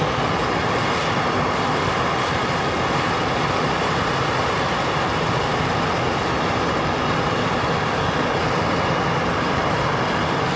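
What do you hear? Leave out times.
Soldering torch flame burning with a steady hiss while a brass fitting on copper pipe is heated and wire solder is fed into the joint.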